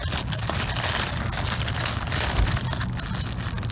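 Clear plastic bag crinkling and rustling as it is handled and opened, loudest at the start.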